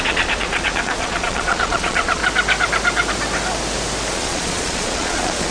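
Carnaby's black cockatoo calling: a rapid run of short notes, about ten a second for some three seconds, the notes falling in pitch as the run goes on. A steady hiss lies underneath throughout.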